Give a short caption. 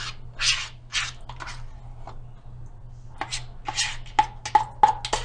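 A spoon scooping thick sour cream out of a plastic tub and scraping it off into a stainless-steel saucepan: a run of short, irregular scrapes.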